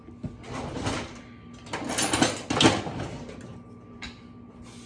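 Kitchen handling sounds: two spells of rattling and scraping with clicks, the second and louder about one and a half to two and a half seconds in, a single click, then a steady hiss from about four and a half seconds in.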